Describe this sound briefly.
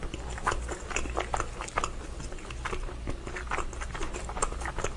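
Close-miked biting and chewing of thin-crust cheese steak pizza: a steady stream of crunches and wet mouth clicks.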